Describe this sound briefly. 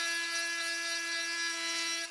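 Handheld rotary tool with a small ball burr whining at a steady pitch as it grinds at a pocket knife's metal handle, with a few brief dips.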